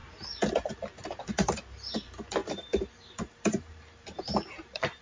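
Typing on a computer keyboard: irregular, quiet keystroke clicks, a few a second, as a short phrase is typed.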